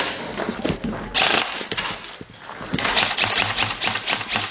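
Airsoft gunfire: strings of sharp, rapid clicking shots, a short burst about a second in, then a faster, denser run through the second half.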